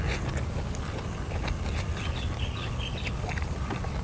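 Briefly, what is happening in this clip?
Close-up eating sounds: chewing with scattered sharp crunches, clicks and smacks. A steady low rumble runs underneath.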